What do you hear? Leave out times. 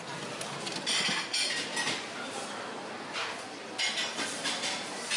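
Clinking and rustling of plastic trays, a bottle and packaging being handled, over a steady background of room noise.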